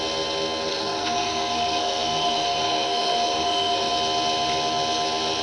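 DM-36-D dynamotor running on a 12-volt supply: a steady hum with a high whine over it. An alcohol-soaked cotton swab is held against its spinning commutator to clean it.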